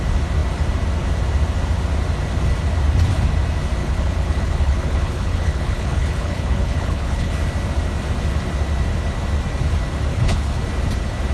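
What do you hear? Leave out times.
Scania bus's engine and drivetrain running under way, heard from inside the passenger saloon.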